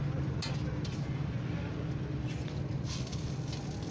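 Work at a flat griddle while a bun burger is assembled: two sharp knocks about two-thirds of a second apart, then a few lighter clicks and taps over a steady low hum.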